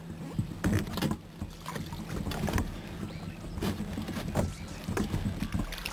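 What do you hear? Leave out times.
Handling noises aboard a plastic fishing kayak.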